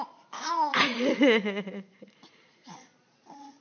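Baby laughing and cooing: a short call, then a longer giggle with wavering, pulsing pitch that fades after about two seconds into a few faint breathy sounds.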